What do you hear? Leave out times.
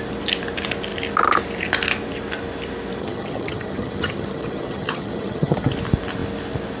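Norfolk terrier crunching dry kibble from a bowl.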